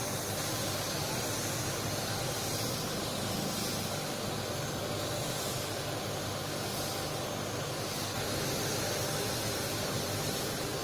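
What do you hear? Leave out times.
Paint-spraying equipment running steadily, a motor hum under a constant hiss, as paint is sprayed onto a laptop lid.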